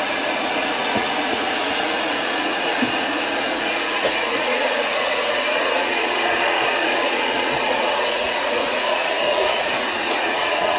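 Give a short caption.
Vacuum cleaner running with a steady, unchanging rushing noise.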